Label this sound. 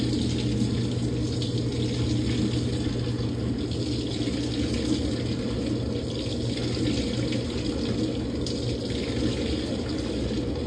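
washing machine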